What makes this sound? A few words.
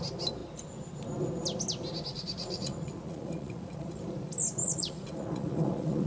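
bird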